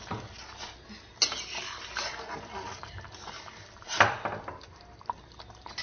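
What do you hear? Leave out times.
A spatula stirring and scraping through a thin fish curry in a stainless steel pot, with irregular knocks against the pot's side.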